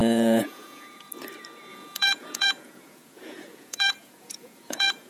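Garrett ATX pulse-induction metal detector's control box sounding as its settings buttons are pressed. A low buzzy tone lasts about half a second at the start, then come five short, identical high beeps, each confirming a button press.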